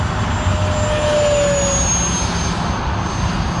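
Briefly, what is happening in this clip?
Freewing F-22 Raptor 64mm electric ducted-fan model jet on 4S flying by.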